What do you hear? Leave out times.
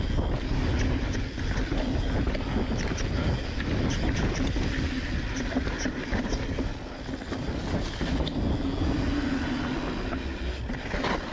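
Mountain bike descending a dirt trail: tyres rolling over dirt and rocks, with the bike rattling and clattering over the bumps, steady with a few brief lulls.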